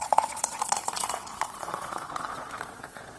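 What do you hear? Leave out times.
Lager beer poured from a bottle into a glass: gurgling and fizzing, with a pitch that rises slowly as the glass fills, over a crackle of bubbles.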